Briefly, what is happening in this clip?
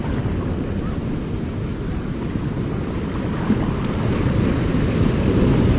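Heavy surf from a big south swell: broken whitewater rushing and foaming all around, in two long surges with a lull between them.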